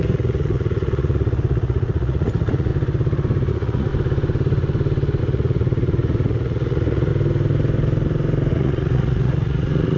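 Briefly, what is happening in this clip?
Motorcycle engine running steadily while riding, heard from the rider's seat, with a fast even pulse of the engine firing.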